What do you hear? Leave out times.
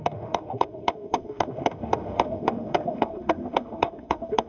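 Underwater wet welding on a steel sheet pile.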